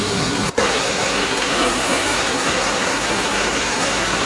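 Diesel engine of a tracked asphalt paver running steadily while laying asphalt, a constant machinery din with a faint steady hum. The sound breaks off for an instant under a second in, then carries on.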